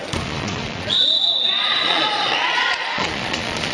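A basketball bouncing on a gym court amid the shuffle of play, with spectators' voices in the hall. About a second in, a high steady tone starts suddenly and holds for over a second, the loudest sound here.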